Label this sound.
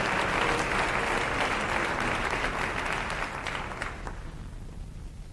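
audience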